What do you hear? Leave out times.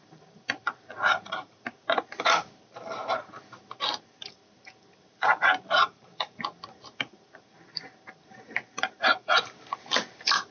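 Metal spoon clinking and scraping against a ceramic bowl while ice cream is eaten, with some chewing and mouth sounds. The clicks come in irregular bursts with quiet pauses between mouthfuls, over a faint steady hum.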